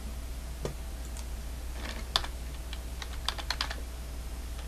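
Typing on a computer keyboard: a couple of separate key clicks, then a quick run of keystrokes about two seconds in as a short word is typed.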